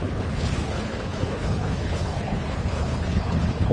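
Busy canal waterfront ambience: a steady low rumble of motorboat engines and wind buffeting the microphone, with choppy water lapping against the quay. One short knock near the end.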